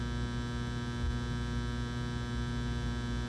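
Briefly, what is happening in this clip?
Steady electrical hum with a ladder of even overtones from an M59 magnetic metal halide ballast running a 360-watt high pressure sodium retrofit lamp while it warms up, with a few faint ticks.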